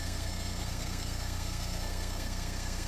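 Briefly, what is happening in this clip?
A motor running steadily.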